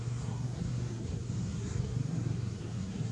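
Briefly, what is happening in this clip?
Steady low mechanical hum of a running motor, unchanging throughout, with a faint high hiss above it.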